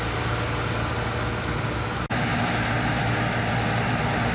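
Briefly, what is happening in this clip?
Bizon combine harvester's diesel engine and machinery running steadily while harvesting peas.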